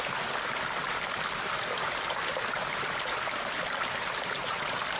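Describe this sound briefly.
Small stream babbling over rocks: a steady, even rush of flowing water with many small splashes and trickles throughout.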